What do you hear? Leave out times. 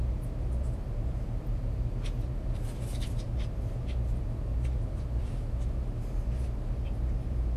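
Hands and a fork working pie-crust dough on parchment paper: faint scratching and scattered light taps over a steady low hum.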